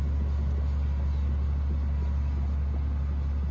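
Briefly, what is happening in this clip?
Heavy diesel engine of earthmoving machinery running loud and steady.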